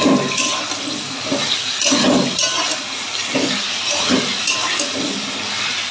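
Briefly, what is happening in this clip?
Pointed gourd and potato chunks sizzling in hot oil in a wok, with a steady hiss.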